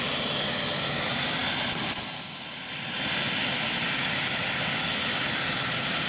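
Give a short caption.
Eurocopter EC135 air ambulance helicopter running on the ground: a steady turbine and rotor rush with a high whine.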